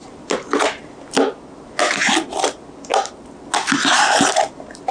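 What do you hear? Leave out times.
Wire whisk beating batter in a glass bowl.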